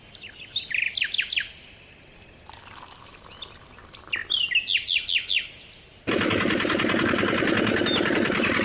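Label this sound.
toy cement mixer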